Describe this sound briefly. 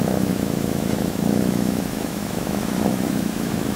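Kittens purring steadily.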